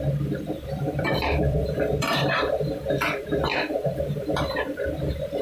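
Steel spoon stirring grated carrots and sugar in a non-stick kadhai, with irregular clinks and scrapes of the spoon against the pan, about one every second.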